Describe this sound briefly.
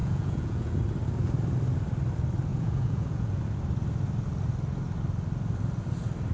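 Steady low rumble of riding in city traffic, heard from a moving vehicle: engine and road noise mixed with wind on the microphone.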